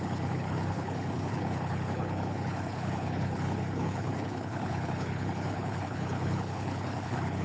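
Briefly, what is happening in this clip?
Old diesel farm tractor engine running steadily as the tractor is driven slowly along a dirt track, heard from the driver's seat, with no change in engine speed.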